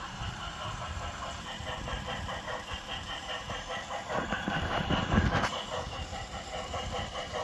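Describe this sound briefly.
Toy steam train running on plastic track, its motor and wheels making a fast, continuous rhythmic clatter.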